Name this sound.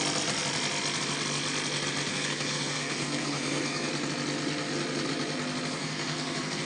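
scooter engine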